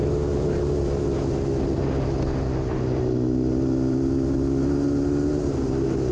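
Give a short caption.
Honda 100 dirt bike engine running hard, its pitch wavering with the throttle.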